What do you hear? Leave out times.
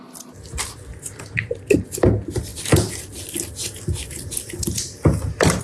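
Close-up handling noise.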